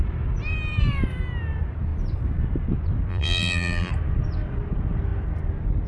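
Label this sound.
cat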